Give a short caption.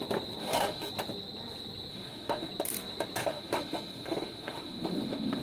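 Screwdriver clicking and scraping on the cover screws and sheet-metal case of a computer power supply (SMPS) as the screws are worked loose, in many short irregular clicks. A steady high-pitched tone runs underneath throughout.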